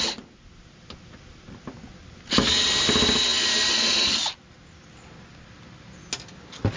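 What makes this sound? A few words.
cordless drill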